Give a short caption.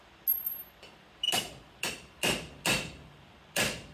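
Hammer striking steel on a truck door hinge, driving out its worn pin and bushings.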